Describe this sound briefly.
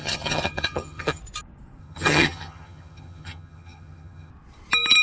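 Steel jack stand and Husky floor jack being handled.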